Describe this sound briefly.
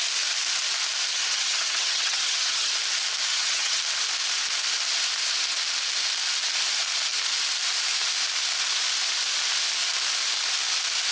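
Vegetables frying in olive oil in a nonstick pan: a steady sizzle.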